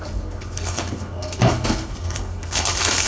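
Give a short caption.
Paper trading cards rustling and sliding as a stack is flipped through by hand, in repeated bursts with a few sharp taps along the way.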